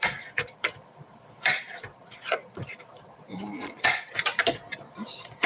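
Kitchen knife chopping carrots on a wooden cutting board: sharp, irregularly spaced knocks of the blade cutting through onto the board, with a quick run of several cuts about three and a half seconds in.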